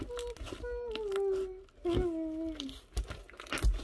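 Slime being pressed to burst its air bubbles, with small crackling pops and clicks. Two drawn-out, slightly falling tones also sound, one for about a second and a half and a shorter one about two seconds in.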